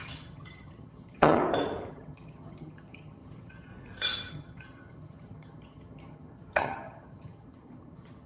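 Utensil clinking against a dish: four sharp knocks, the loudest about one and a half seconds in and ringing briefly.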